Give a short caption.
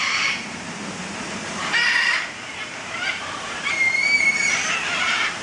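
Parrots squawking.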